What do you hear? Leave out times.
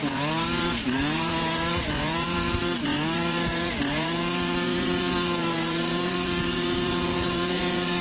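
Two-stroke brush cutter with a nylon-cord head running at high revs while cutting grass. Its pitch dips sharply and recovers again and again as the cord bites into the grass and loads the engine.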